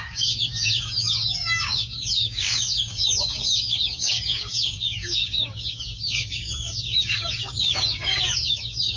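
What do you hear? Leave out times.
Chickens: a continuous, dense chorus of high, quick peeping, with a few lower clucks now and then.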